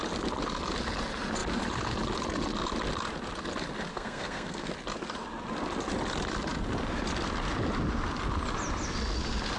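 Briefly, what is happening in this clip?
Trail-riding noise from a Cube Stereo Hybrid 140 TM electric mountain bike: tyres running over dirt and rock, with the frame and parts rattling and knocking over bumps, and wind buffeting the microphone.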